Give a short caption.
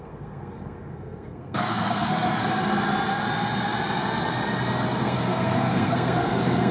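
Airbus A330's jet engines running at high power with a loud, steady rush and a high whine. The aircraft is swinging round at the runway end and its jet blast is building for the take-off.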